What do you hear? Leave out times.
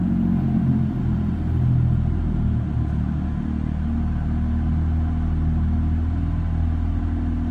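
BMW M2's turbocharged straight-six idling steadily after a cold start, a low exhaust burble that echoes off the concrete of an underground car park.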